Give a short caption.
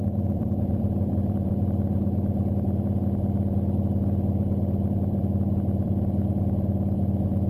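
Blueprint 540 big-block Chevy V8 running under way in a 1967 Chevrolet C10, heard from under the truck beside the frame and exhaust. It holds a steady note.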